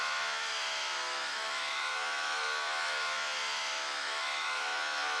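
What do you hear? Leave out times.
Corded electric angle polisher with a buffing wheel running steadily against an Airstream trailer's aluminum skin, a constant motor whine with the rub of the wheel on the metal.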